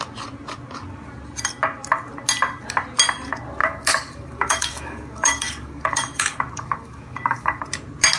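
Metal spoon clinking against a glass bowl while stirring cubed pork in a soy sauce and garlic marinade. The clinks are sharp and irregular, a few a second, sparse at first and louder and busier from about one and a half seconds in.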